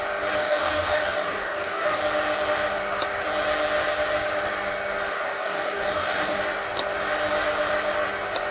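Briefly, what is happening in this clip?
Bench spindle sander running steadily with an even hum while the edge of a wooden cutting board is pressed against its sanding drum.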